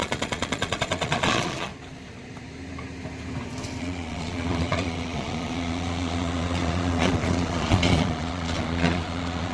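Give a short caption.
Excavator-mounted hydraulic rock breaker hammering rock in rapid, evenly spaced blows.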